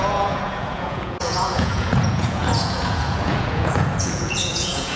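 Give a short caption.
Basketball game in a large echoing sports hall: a basketball bouncing on the wooden court amid players' shouts and onlookers' voices.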